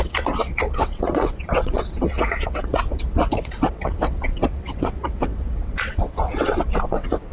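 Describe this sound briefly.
Close-miked eating: irregular wet chewing, lip smacks and crunching as braised pig's trotter, red pepper and sour long beans are bitten and chewed.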